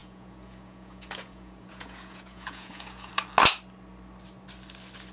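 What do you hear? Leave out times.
A Christmas cracker pulled apart.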